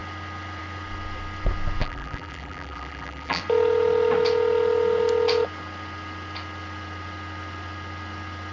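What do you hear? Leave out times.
Telephone ringback tone heard by the caller on an outgoing call.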